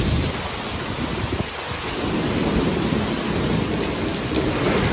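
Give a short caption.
Heavy rain pouring down in a steady hiss.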